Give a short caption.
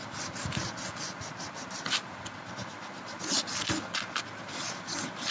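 Crayon scraping over paper in short colouring strokes.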